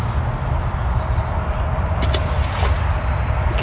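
Steady low outdoor rumble, like wind on the microphone, with a few faint clicks a little over two seconds in.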